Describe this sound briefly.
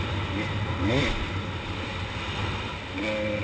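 KTM 300 XC two-stroke dirt bike engine under way, revving up and backing off several times in quick succession as the rider works the throttle.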